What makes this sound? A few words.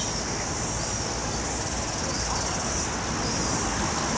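insects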